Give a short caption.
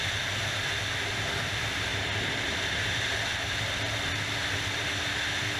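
Motorcycle riding at steady highway speed: a constant rush of wind noise with the engine's low, even drone underneath.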